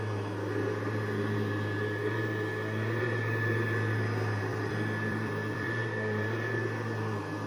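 Hoover Convertible U4317 upright vacuum running on carpet: its motor and beater-bar brush roll give a steady hum with a thin high whine as it is pushed over the rug.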